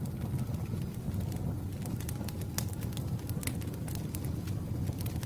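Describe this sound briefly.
Split-wood campfire burning, crackling with frequent irregular sharp pops and snaps over a low, even rush of flame.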